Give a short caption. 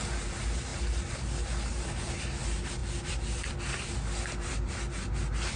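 Paper being rubbed and pressed down by hand onto a collage journal page.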